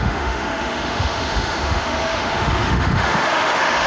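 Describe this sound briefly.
Embraer E175 regional jet's twin turbofan engines whining at taxi power, growing louder as it rolls closer.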